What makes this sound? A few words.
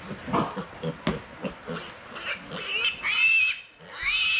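piglet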